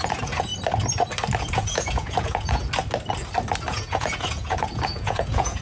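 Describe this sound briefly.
Hooves of a pair of carriage horses clip-clopping at a walk on a paved path, a steady run of sharp hoof strikes over a low rumble.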